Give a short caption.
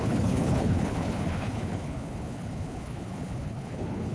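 Atlantic surf breaking on a sandy beach.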